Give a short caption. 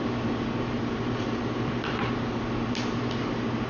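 Steady mechanical hum of a room appliance, with a few sharp clicks and taps as plastic wrapping and a metal fork are handled.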